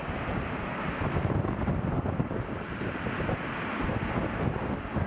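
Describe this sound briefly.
Airbus A321 twin jet engines running at taxi power.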